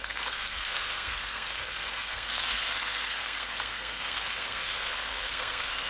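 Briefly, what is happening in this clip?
Pork, green onion and onion sizzling steadily as they are stir-fried in a nonstick frying pan, with a spatula scraping and knocking against the pan now and then.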